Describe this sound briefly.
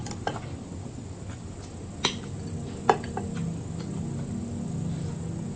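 Metal spoon scooping in a glass bowl, giving a handful of scattered sharp clinks against the glass.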